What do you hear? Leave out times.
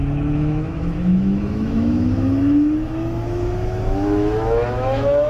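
Lamborghini Aventador's V12 accelerating hard.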